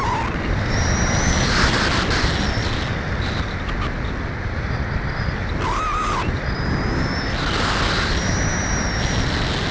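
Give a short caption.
Airflow rushing over the microphone of a small keychain camera riding on a Cularis RC glider in flight: a steady, loud rushing hiss. A faint high whine drifts in and out through it.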